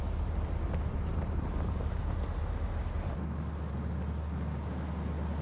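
Steady low drone of an old trawler's engine running at sea, with wind rushing on the microphone. The deepest part of the drone drops away about three seconds in.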